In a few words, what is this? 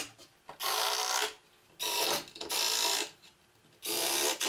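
cordless drill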